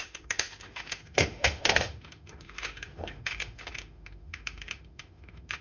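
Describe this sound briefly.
Die-cast metal toy cars handled at close range: a run of small clicks and taps as their opening doors are snapped open and shut and the cars clink against each other.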